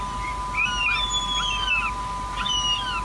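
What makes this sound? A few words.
goshawk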